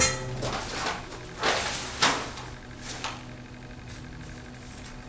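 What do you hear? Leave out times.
Rustling and light clicking of paper and plastic hardware packaging being handled.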